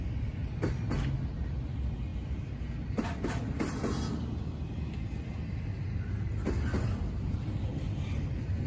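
Double-stack intermodal container well cars rolling past on steel rails, a steady heavy low rumble. Clusters of sharp clacks come every few seconds as the wheelsets cross rail joints.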